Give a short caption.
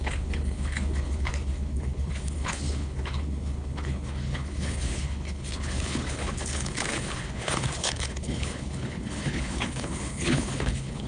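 Crusty baked ciabatta being torn apart by hand, its crisp crust crackling and crunching in many short, irregular crackles.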